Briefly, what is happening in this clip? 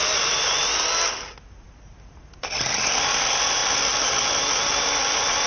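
DeWalt electric chainsaw running and cutting into a log.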